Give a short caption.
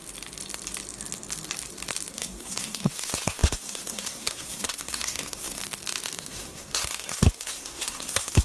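Fresh curry leaves frying in a little hot oil in a nonstick pan, a steady crackling spatter with a spatula stirring through them.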